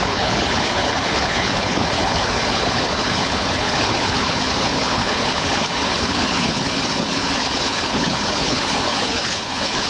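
Railway track-maintenance motor car with a flat wagon running along the track: a loud, steady rumble of engine and wheels.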